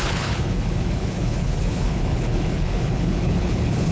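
Steady low rumble of tunnel car wash machinery heard from inside the car's cabin, with a hiss of rinse water spraying on the car that fades out about half a second in.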